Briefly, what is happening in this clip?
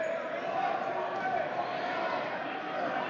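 Dodgeball game in a gym: rubber dodgeballs smacking and bouncing off the hard floor at irregular intervals, over continuous indistinct shouting and chatter from players and spectators.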